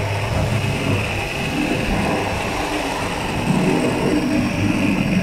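Hornby GWR 14XX 0-4-2T OO gauge model locomotive running under DC power: the steady whir of its small electric motor and gearing, with its wheels rolling on the rails.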